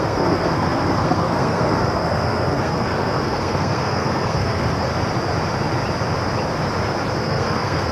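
Steady outdoor ambience: a continuous high insect drone over a steady rushing background noise, with no distinct events.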